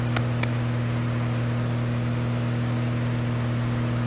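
Loud, steady drone of a single-engine aerobatic propeller plane's engine and propeller, heard inside the cockpit in level cruise: a constant low hum with its overtones and a rushing noise above. Two short clicks come about half a second in.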